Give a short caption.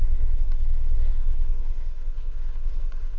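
Steady sound-design drone.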